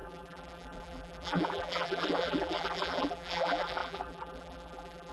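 A hooked fish thrashing at the surface in shallow water beside rocks: a string of irregular splashes starting about a second in and dying away about three and a half seconds in.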